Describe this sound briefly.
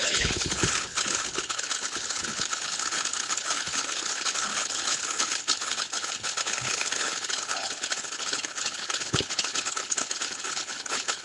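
Battery-powered Thomas & Friends toy engines pushing head-to-head on plastic track, their motors and wheels making a steady rattling clatter.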